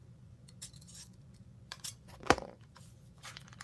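Small metal tools being handled: light scattered clicks and clinks from a cordless drill's chuck and wire, with one sharper click about two and a half seconds in, over a faint low hum.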